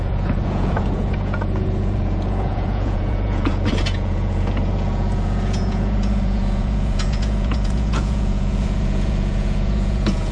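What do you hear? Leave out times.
Mini excavator's diesel engine running steadily as its bucket digs into wet soil. There are a couple of louder spells under load and a few knocks from the bucket.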